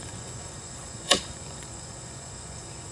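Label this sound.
gun action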